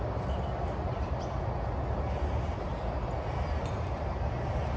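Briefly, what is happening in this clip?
Steady outdoor background noise with a low rumble and a few faint, short high chirps.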